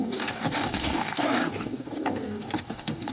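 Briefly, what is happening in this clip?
Racing pigeons cooing in a loft, low repeated coos coming and going.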